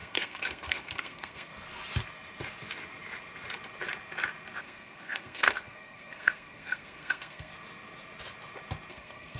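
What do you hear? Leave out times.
Hard plastic parts of a laser star projector handled and fitted together, the ribbed mounting stake worked onto its swivel arm: scattered clicks and knocks.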